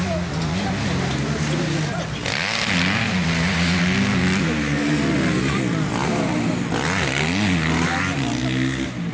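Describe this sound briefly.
Several 65cc two-stroke minicross bikes idling and revving at the starting gate. Their engine notes rise and fall and overlap one another.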